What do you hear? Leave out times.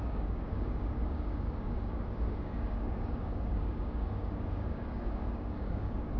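Powder-coating spray booth running: a steady, low rushing roar of the booth's air extraction, with faint hum tones, while the powder gun sprays.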